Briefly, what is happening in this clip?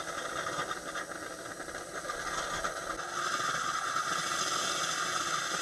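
Compressed-air blow gun blowing out power-steering hoses to purge the leftover old fluid and dirt.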